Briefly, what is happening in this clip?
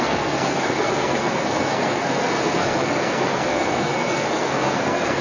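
GE/Fitchburg horizontal spline and pinion hobber running under power: a steady mechanical drone of its gear train and drive with a constant hum.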